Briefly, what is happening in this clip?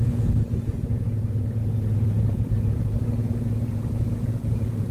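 A steady low engine hum that holds the same pitch throughout.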